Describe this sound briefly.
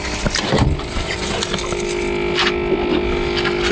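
A steady motor hum on a small fishing boat, with knocks and taps on the deck.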